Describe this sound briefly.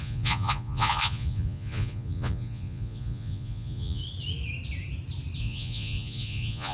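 Small birds chirping and twittering continuously over a steady low rumble.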